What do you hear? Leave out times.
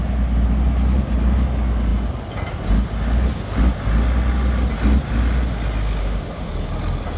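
Heavy diesel engines running steadily.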